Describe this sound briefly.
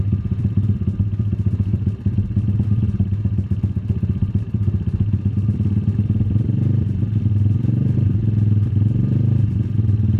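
A new MRF pitbike's single-cylinder four-stroke engine idling steadily on its stand with the choke off, still warming up before being run in.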